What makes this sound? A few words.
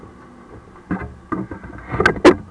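truck engine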